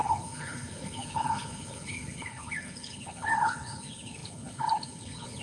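Birds calling: one bird repeats a short call every second or two, with higher chirps from other birds, over a steady faint high-pitched hiss.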